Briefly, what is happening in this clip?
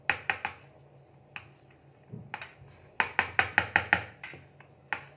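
Spoon and bowls clinking and clattering: scattered knocks.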